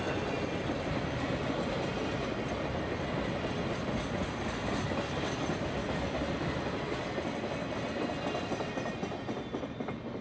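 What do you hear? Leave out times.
Norfolk Southern Triple Crown RoadRailer train rolling past at close range.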